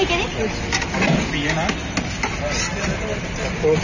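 Clinks and knocks of serving spoons on steel food pots, the sharpest just over a second in, with a few lighter clicks after it. Voices chatter in the background over a steady low traffic hum.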